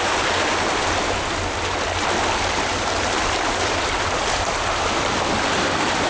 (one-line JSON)
{"title": "Nangan Township, Taiwan - Sound of the waves", "date": "2014-10-14 10:48:00", "description": "At the beach, Sound of the waves, A boat on the sea afar\nZoom H6+ Rode NT4", "latitude": "26.17", "longitude": "119.93", "altitude": "16", "timezone": "Asia/Taipei"}